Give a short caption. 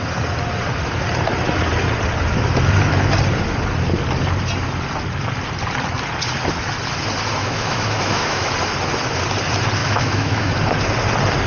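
Two Toyota Tacoma pickups crawling up a rutted dirt trail, engines running at low speed and growing louder as they come closer. Occasional sharp cracks and knocks come from tyres rolling over rocks and sticks.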